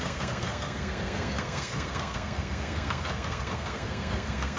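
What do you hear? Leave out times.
CSX freight train cars rolling past at speed.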